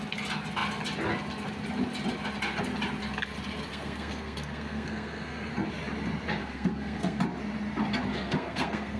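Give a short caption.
Hitachi hydraulic excavator's diesel engine running steadily as its bucket digs earth and dumps sand and stones onto a steel sieve over a dump truck bed, with frequent sharp clatters and cracks of stones hitting the screen and the truck body.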